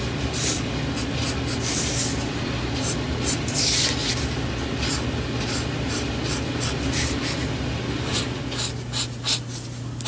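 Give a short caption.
Felt-tip marker drawing on paper in many short separate strokes.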